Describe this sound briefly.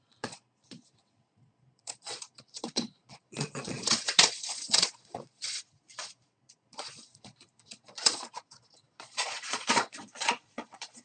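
A box of 2020 Topps Finest baseball cards being unwrapped and opened.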